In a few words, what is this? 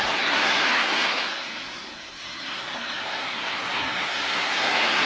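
sea waves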